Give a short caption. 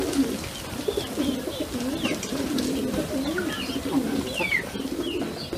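Pigeons cooing over and over in a low, rolling, wavering coo, with a few short high chirps from small birds.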